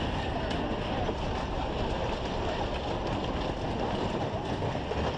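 Wooden roller-coaster train rolling and clattering along its track.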